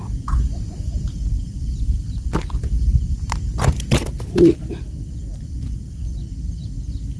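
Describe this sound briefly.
Handling noises as a caught carp is unhooked by hand: scattered clicks and rustles.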